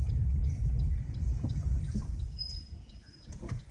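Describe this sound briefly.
Wind buffeting a phone microphone.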